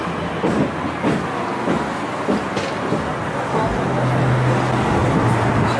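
City street traffic noise from passing cars, a steady wash of sound, with a low engine hum coming in about two-thirds of the way through.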